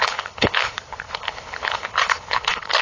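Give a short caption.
Plastic Megaminx being twisted by hand: a quick, irregular run of clicks and clacks as its faces are turned through an edge-placing algorithm.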